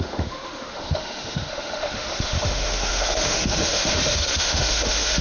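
Batter-coated fish pieces frying in a deep fryer's hot oil: a steady sizzle with scattered crackling pops, growing louder about two seconds in.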